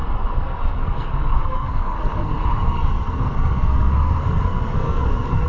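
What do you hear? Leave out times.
Motorcycle engine running steadily at low speed in slow, congested traffic, heard through a helmet-mounted camera.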